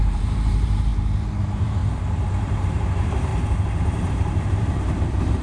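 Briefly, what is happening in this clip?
Diesel-electric freight locomotive, a CRRC CDD6A1, approaching with a train of covered wagons: a steady engine drone over a continuous low rumble.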